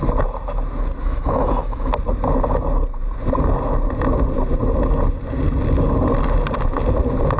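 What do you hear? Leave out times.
Water rushing and splashing against a kiteboard as it planes across choppy sea, with wind buffeting the action camera's microphone.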